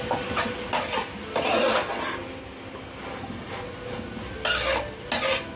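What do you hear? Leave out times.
Wooden spatula stirring and scraping food in a large aluminium pot, clattering irregularly against the metal. It ends with a few single sharp knocks on the pot.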